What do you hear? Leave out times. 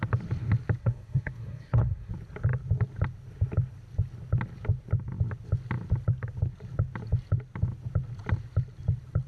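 Kayak moving through choppy sea.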